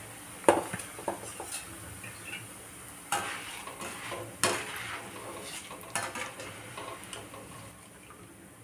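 Rice poha (flattened rice) deep-frying in hot oil in a steel kadai, a steady sizzle as the flakes puff up. A wire-mesh skimmer scrapes and clinks against the steel pan several times as the flakes are stirred and scooped out. The sizzle fades near the end.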